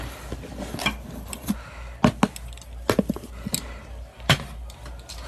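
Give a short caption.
A measuring scoop stirring dry chopped herbs in a plastic bowl.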